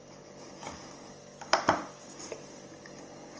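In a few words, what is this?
handling noise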